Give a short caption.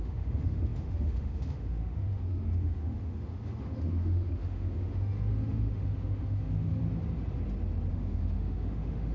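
Inside a Scania K280UB city bus, its rear-mounted 9-litre five-cylinder diesel runs under way with a steady low rumble that rises and falls in pitch as the bus accelerates and eases off. A few brief clicks sound along the way.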